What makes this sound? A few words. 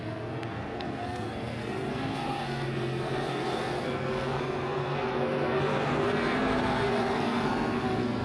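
race car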